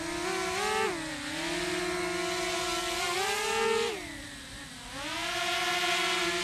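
DJI Mini 2 SE quadcopter's propellers and motors humming with a steady high-pitched buzz. The pitch dips briefly a little over half a second in. About three and a half seconds in, the pitch drops and the sound grows quieter as the drone swings past, then it comes back up to a steady hum.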